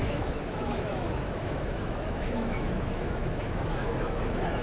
coming from Gautrain Station walking over into Park Station...